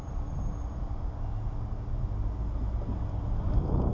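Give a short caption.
Loud rushing wind and ride noise.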